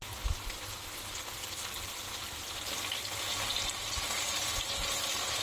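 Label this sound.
frying food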